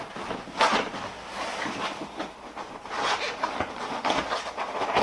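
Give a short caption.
Stiff black foam packing blocks squeaking and scraping as they are pried and pulled off a 3D printer, in irregular rubbing strokes with a few sharper knocks.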